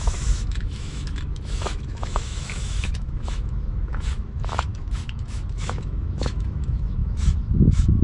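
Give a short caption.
Aerosol spray paint cans being used.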